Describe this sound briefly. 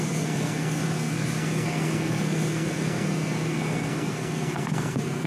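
Automatic car wash machinery running: cloth wash strips and brushes scrub a foam-covered car against a steady wash of mechanical noise.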